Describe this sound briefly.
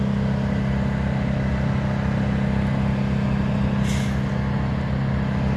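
Heavy truck engine idling steadily with a deep, even hum.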